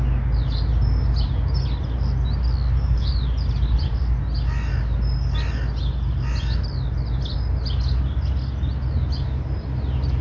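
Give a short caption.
Distant single-engine light aircraft, a SOCATA TB 10 Tobago, running steadily during its pre-takeoff power check, heard as a low even drone. Birds chirp over it throughout.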